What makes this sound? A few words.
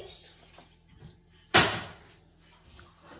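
pouring milk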